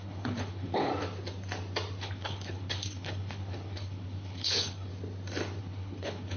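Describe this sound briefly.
Close-up eating sounds: fingers mixing rice on a steel plate.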